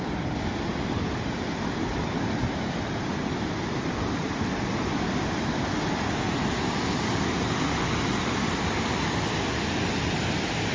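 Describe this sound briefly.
Gardon river in flood after heavy storms, its muddy water rushing over a rock weir and fish pass. A steady, unbroken white-water rush.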